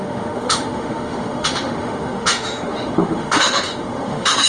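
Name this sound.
dumbbell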